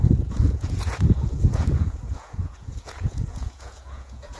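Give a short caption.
Irregular footsteps crunching over dry, stony ground as someone walks, over a constant low rumble on the microphone.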